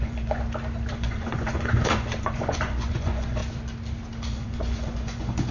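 Smooth Collie puppies' and a dog's claws clicking and pattering on a wooden floor as they move about, with one sharper knock about two seconds in.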